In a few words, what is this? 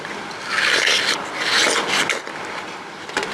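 eating watermelon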